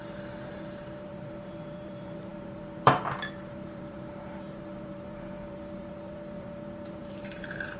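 A single sharp clink about two and a half seconds in, then a brief soft trickle of water poured from a small glass bowl onto sugar in a stainless steel saucepan, over a faint steady hum.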